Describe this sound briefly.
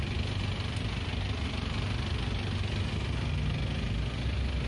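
Road traffic: car and motorbike engines running and idling close by, a steady low rumble.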